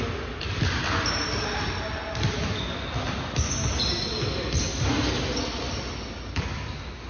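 Basketball bouncing a few times on a hardwood gym floor, with short high sneaker squeaks, in a large echoing gymnasium.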